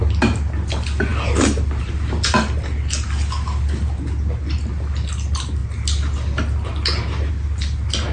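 Close-up eating sounds: chewing and mouth noises, with scattered light clicks of spoons and chopsticks against ceramic bowls, over a steady low hum.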